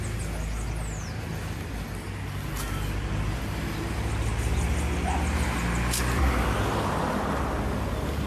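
Park ambience with a steady hum of road traffic, faint high chirping from birds or insects, and one sharp click about five and a half seconds in.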